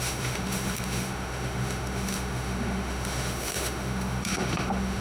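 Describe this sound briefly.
Cutting open a plastic-wrapped parcel with a knife and scissors: soft plastic crinkling.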